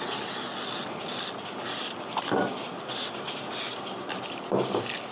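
A thin hand tool scraping and scrubbing inside a nickel-plated AR bolt carrier, metal rubbing on metal, with two sharp clicks about two and a half and nearly five seconds in.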